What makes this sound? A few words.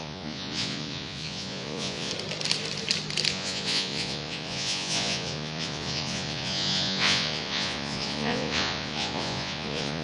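voice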